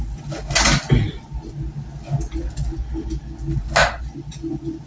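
Soft crackling of a fireplace video's fire sound playing from a TV, faint irregular pops over a low hum. A fork scrapes on a plate about a second in and clinks sharply on it about four seconds in.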